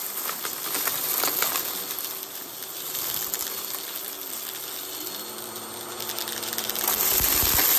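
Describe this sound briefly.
Bissell CleanView upright vacuum running as it sucks up a deep pile of paper and metallic confetti from shag carpet, the pieces rattling and clicking up into the machine.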